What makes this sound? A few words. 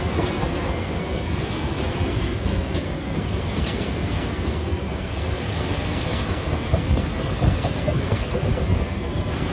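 freight train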